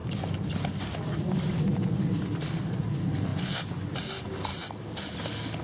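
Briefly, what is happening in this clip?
Hose-gun spraying water in short hissing squirts.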